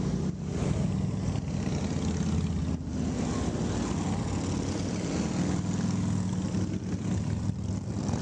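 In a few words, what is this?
motorcycle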